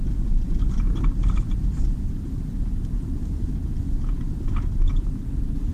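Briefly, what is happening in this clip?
Steady low rumble of a car's engine and tyres heard from inside the moving car's cabin, with a few faint clicks and rustles scattered through.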